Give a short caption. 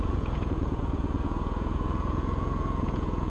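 Dirt bike engine running under way on a trail, its revs rising and falling with the throttle.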